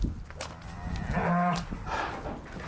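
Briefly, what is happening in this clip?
Cattle mooing again and again, some calls long and drawn out, as cows and calves are being sorted apart for weaning.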